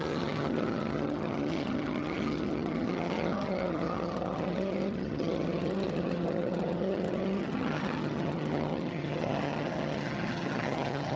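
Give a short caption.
Autocross racing cars' engines revving on a dirt track, the notes rising and falling through the gears as the cars pass, several engines overlapping.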